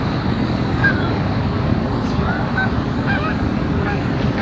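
Geese honking at a distance: scattered short calls every second or so, over a steady low background noise.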